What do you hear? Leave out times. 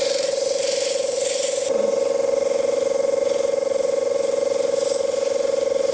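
Small airbrush compressor running with a steady hum, with the hiss of air and paint spraying through the airbrush.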